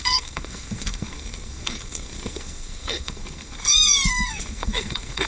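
Three-week-old Siamese kitten mewing softly: a brief squeak about half a second in and a longer mew of about half a second near the middle that falls in pitch at its end, among faint rustles and small clicks.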